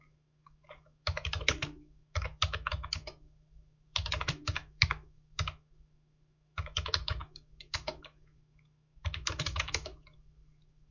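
Computer keyboard being typed on in about five short runs of quick keystrokes with pauses between, over a faint steady low hum.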